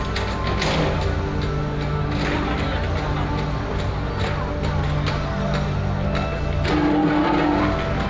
Xinyi District, Taipei City - Street performances